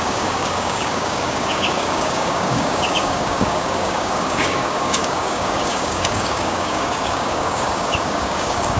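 Small songbirds chirping: short, faint single chips scattered every second or so over a steady background hiss.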